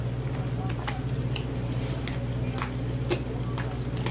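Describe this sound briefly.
A person chewing a mouthful of chicken sandwich dressed with blue cheese: a string of small wet clicks and crunches.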